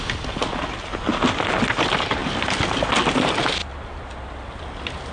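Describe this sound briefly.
Downhill mountain bike riding a dry forest dirt trail, its tyres crunching and skidding through dry leaves and loose soil with a dense crackle.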